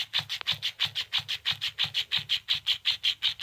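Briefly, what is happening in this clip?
Electric flopping-fish cat toy wagging its tail.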